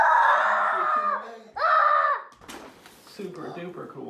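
A young child screaming twice: one long high-pitched scream, then a shorter one, each dropping in pitch as it ends. Quieter voices follow.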